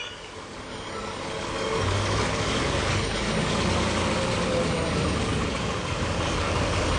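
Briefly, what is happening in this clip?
Several German fire engines sounding their two-tone sirens at the same time, overlapping tones stepping up and down at different pitches.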